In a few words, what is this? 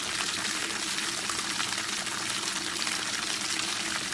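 water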